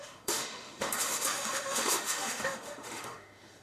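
Metal lid of a stainless steel pan clinking and clattering against the pan: sharp knocks at the start and about half a second in, then about two seconds of rattling and ringing metal.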